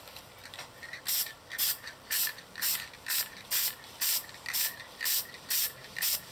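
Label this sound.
spray paint can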